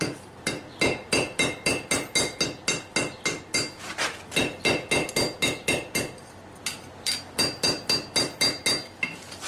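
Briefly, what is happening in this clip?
Hand hammer driving a drift through a punched hole in hot steel on an anvil, enlarging the hole.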